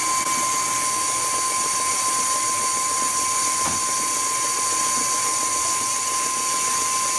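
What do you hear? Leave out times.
KitchenAid Classic tilt-head stand mixer beating cheesecake batter with its flat beater.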